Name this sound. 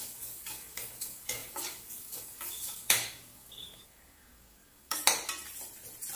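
spoon in pan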